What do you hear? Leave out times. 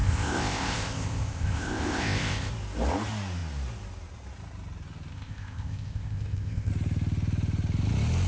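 BMW R1250R's 1254 cc boxer twin on its stock exhaust, idling and blipped on the throttle.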